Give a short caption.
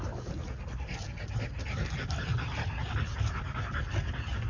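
A dog panting steadily close by.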